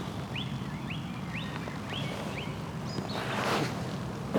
drava, riverbed, dvorjane - walk on sand, power line